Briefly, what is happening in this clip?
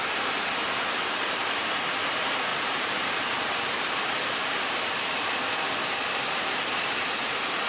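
Steady rushing hiss of in-flight cockpit noise inside an F-14B Tomcat, with airflow and engine noise blended into one even roar.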